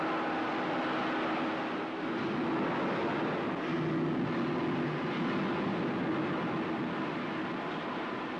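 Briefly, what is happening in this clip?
Loud, dense shipyard work noise: heavy industrial machinery with a steady hum running through it and a few sharp knocks.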